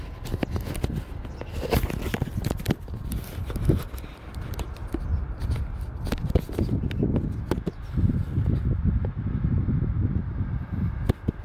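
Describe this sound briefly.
Handling noise on a phone's microphone: fingers and clothing rubbing and knocking against it in an irregular run of scrapes and clicks.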